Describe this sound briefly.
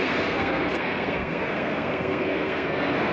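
Jet engines of an EVA Air Boeing 787-10 with GE engines, running as the airliner rolls along the runway: a steady, even rushing noise.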